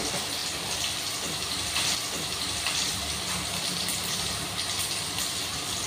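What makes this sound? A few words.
boiling soup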